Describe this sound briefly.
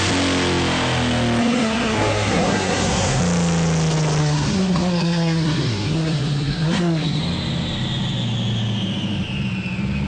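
Turbocharged LS1 V8 of a 1999 Camaro Z28 running on a chassis dyno at 10 psi of boost. Its revs fall, jump abruptly, hold steady.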